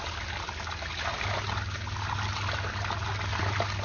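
A stream of water pouring and splashing into a metal pan of fish pieces while hands rub and wash them, running steadily, with a low hum underneath.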